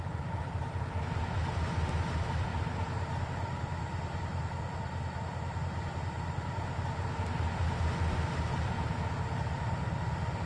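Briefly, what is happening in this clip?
Train rumbling.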